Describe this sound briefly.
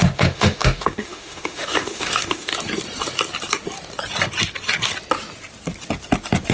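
Wire hand whisk beating thick cake batter in a plastic bowl.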